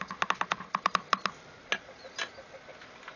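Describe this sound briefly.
Plastic ladle stirring a liquid in a plastic bucket.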